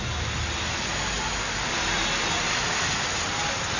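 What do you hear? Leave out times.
Heavy rain falling steadily on a wet street.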